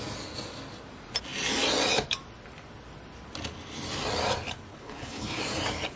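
A knife blade drawn through leather along the edge of a ruler, in three scraping cuts of about a second each.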